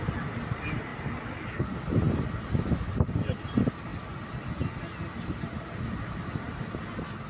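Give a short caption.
Steady road and engine noise heard inside a car cabin while driving on a highway.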